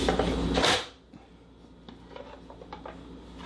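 Hand-pressed plastic vegetable chopper pushing an onion quarter through its grid blade, a crunching clatter that ends in a sharp snap about half a second in. Then a few faint light clicks.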